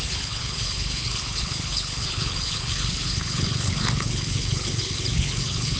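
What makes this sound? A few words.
crow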